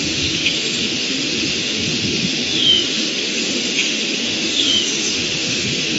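Outdoor ambience: a steady hiss with small birds giving short down-slurred chirps now and then, and a low rustling of leaves near the end.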